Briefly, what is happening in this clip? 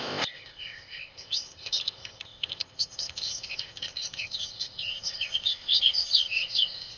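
A waterfall rushes steadily.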